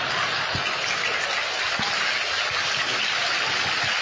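Audience applauding after a punchline: a steady wash of many hand claps with no let-up.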